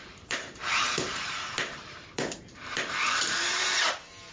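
Hand hammer forging a red-hot leaf-spring steel blade on a steel post anvil: about seven sharp blows, roughly one every half second, with a pause near the end. Between the blows, a rushing noise swells up twice, each time for about a second.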